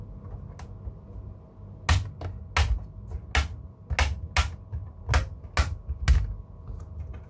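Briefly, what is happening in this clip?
Sharp plastic clicks as the snap-in clips of a tablet's back cover let go under a plastic pry pick.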